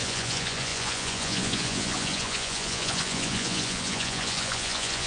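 Recorded rain falling steadily, played as a quiet background bed: an even hiss of rainfall with faint scattered drop ticks.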